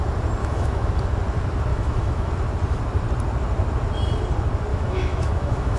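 Motorcycle engine idling with a steady low rumble amid highway traffic.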